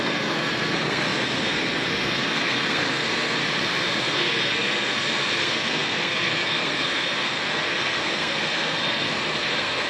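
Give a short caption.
Twin GE GEnx turbofans of a Boeing 787-9 at taxi power: a steady jet whine with a thin high tone over a broad rush, holding an even level as the airliner taxis.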